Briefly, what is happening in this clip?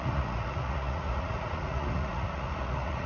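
Steady cabin noise aboard a Boeing 717-200 airliner: a constant low hum under an even rush of air, with no distinct events.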